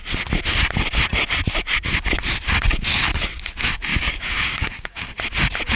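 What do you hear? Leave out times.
Camera handling noise: rubbing and scraping over the microphone with many small knocks, as the camera is covered and moved about.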